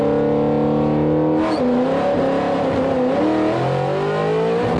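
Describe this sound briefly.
A 2005 Pontiac GTO's 6.0-litre LS2 V8, with an aftermarket cam and running on E85, launching at full throttle for a quarter-mile drag pass, heard from inside the cabin.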